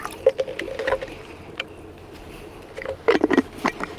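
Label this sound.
pouring liquid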